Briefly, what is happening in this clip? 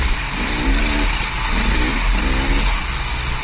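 ATV engine revving up and dropping back again and again while riding, with wind buffeting the microphone.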